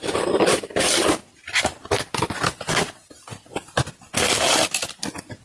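A small product box being opened and its packaging handled: a string of irregular scrapes, taps and rustles, with a longer rustle about a second in and another past the four-second mark.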